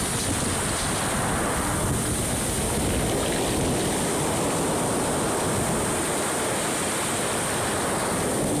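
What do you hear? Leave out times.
Storm surf: heavy waves breaking and foaming up the shore in a steady, continuous wash. Wind buffets the phone's microphone.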